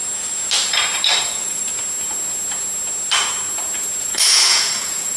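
Sharp metallic clicks and clinks of steel change gears and hand tools being handled and fitted in a lathe's gear train. Three light clicks come in the first second and a half, another about three seconds in, and the loudest, a ringing clink, about four and a half seconds in.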